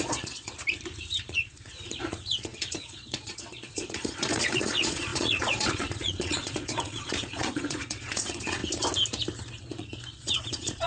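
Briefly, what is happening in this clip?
Young chickens feeding together from a metal bowl: many quick pecking clicks, high chirps and peeps, and brief wing flutters as they jostle.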